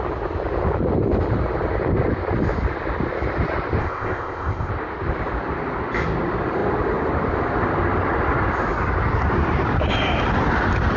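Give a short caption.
Outdoor noise with wind rumbling on the phone microphone and a few light knocks of handling early on.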